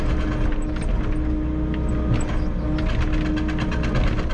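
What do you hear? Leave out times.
Volvo EC60E mini excavator's diesel engine running steadily with a continuous hydraulic whine, heard from the operator's cab while the bucket digs a trench; the whine drops briefly a few times as the hydraulic load shifts.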